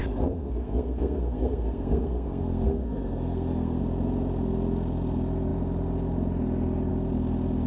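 Suzuki GSX-R 750 inline-four engine running as the bike rolls slowly into a parking space, its note wavering with small throttle changes at first, then settling to a steady idle about two and a half seconds in.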